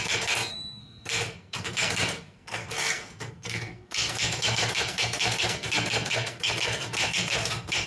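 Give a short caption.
Manual typing on an Olivetti Studio 46 portable typewriter: rapid typebar strikes against the platen, in long runs broken by short pauses between lines.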